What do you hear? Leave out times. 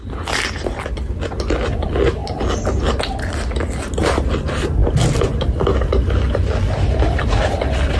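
Close-miked eating sounds: fingers scraping rice and curry across a steel plate, with chewing and wet finger-licking clicks.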